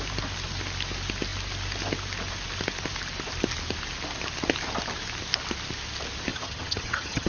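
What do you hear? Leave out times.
Steady rain, with single drops ticking irregularly on a surface.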